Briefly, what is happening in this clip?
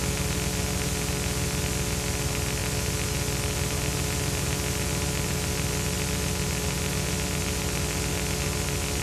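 Steady electrical hum with several constant tones under an even hiss, unchanging throughout: the noise floor of a soundless film transfer, with no sound from the pictured scene.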